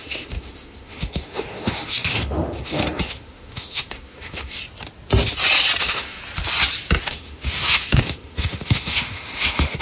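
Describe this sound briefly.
Pokémon card battle box packaging being torn open and crinkled: a long, irregular run of faint rustling and ripping, with sharper tears scattered through.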